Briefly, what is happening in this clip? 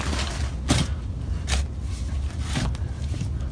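Shovel digging and mixing clay soil and gravel in a planting hole: irregular sharp clicks of the blade striking stones, between a few longer scraping strokes.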